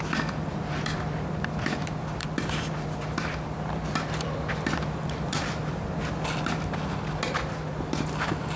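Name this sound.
tennis ball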